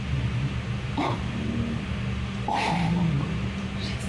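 A sleeping English bulldog making two short snoring noises, a faint one about a second in and a louder, longer one near three seconds in.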